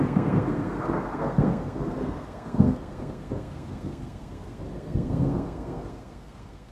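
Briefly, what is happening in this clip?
Thunderstorm with rain.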